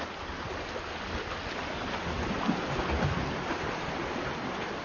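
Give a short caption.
Sea waves washing and slapping among the concrete tetrapod blocks of a breakwater, swelling and easing, with wind on the microphone and a few faint clicks.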